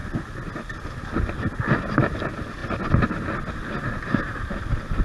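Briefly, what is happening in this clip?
Electric mountain bike rolling down a leaf-covered dirt singletrack: a steady rumble and rattle from the tyres and frame.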